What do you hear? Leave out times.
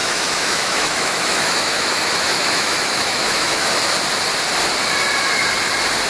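Steady rush of water from water slides gushing into a splash pool.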